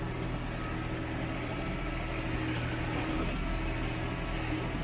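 Kubota L3560 tractor's diesel engine running steadily, heard from inside the cab, with no clear rise or fall in speed.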